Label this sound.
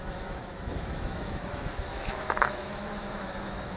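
drone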